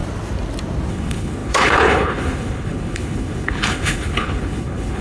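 A sudden clatter about two seconds in as battery chargers are put down on a table, then a few faint clicks of them being handled.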